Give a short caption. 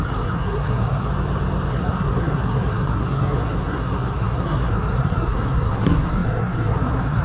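Airboat's engine and aircraft-type propeller running steadily under way, a loud drone with a rushing noise over it.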